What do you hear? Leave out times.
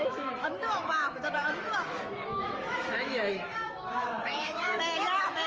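Several people talking over one another: lively overlapping chatter.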